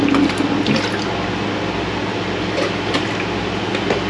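Wet dripping and slopping of liquid, with light scattered clicks and one sharp click near the end.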